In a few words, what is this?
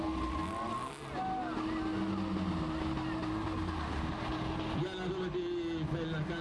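car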